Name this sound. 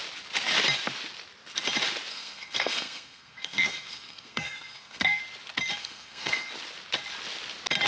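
mattock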